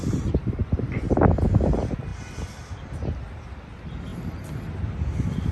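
Low, irregular rumbling of wind buffeting the microphone outdoors, swelling about one and a half seconds in and easing off in the middle, with a few faint clicks.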